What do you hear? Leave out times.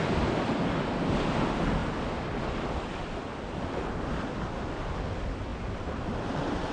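Ocean swell washing against the rocks, a steady rush, with wind buffeting the microphone.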